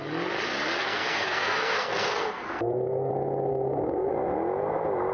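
2015 Jaguar F-Type Coupe's engine and sport exhaust accelerating, rising in pitch, with the active exhaust opened by its button. About halfway through the sound changes suddenly to a steadier, duller engine note at speed.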